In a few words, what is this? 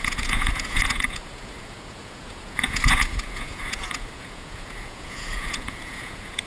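snow scraping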